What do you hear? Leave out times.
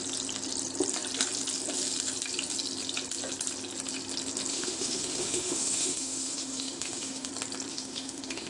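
Panch phoron seeds and dried red chillies sizzling in hot oil in a frying pan: a steady hiss with many small scattered pops as the tempering begins to splutter.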